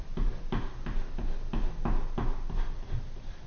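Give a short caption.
Metal spoon pressing and scraping a crumbly nut-and-date crust into a metal springform pan.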